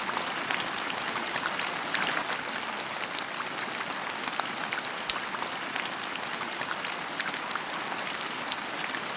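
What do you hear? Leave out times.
Rain falling on the cover of a balcony-railing succulent house.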